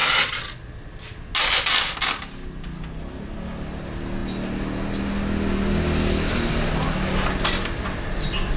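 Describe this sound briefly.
Motorcycle repair work with hand tools: a run of sharp metal clicks and knocks over a steady low rumble.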